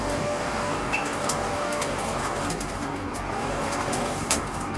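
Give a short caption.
A hair dryer blowing steadily onto glowing charcoal in a brazier to fan the fire under a künefe pan. Sporadic crackles and pops come from the embers.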